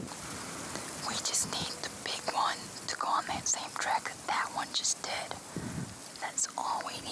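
Whispered speech: a person whispering in short phrases.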